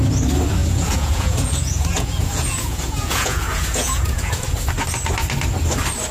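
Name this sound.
ambience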